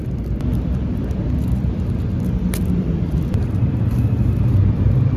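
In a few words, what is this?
traffic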